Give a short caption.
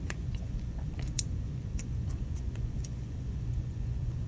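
A few light, sharp plastic clicks and taps as snap-together building-kit beams and connector pins are handled and pushed into place, over a faint low hum.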